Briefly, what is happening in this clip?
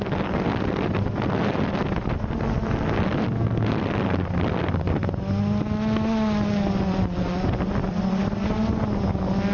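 Quadcopter drone's electric motors and propellers whirring right at the onboard camera, a steady hum whose pitch dips and rises again and again as the drone manoeuvres, with wind buffeting the microphone.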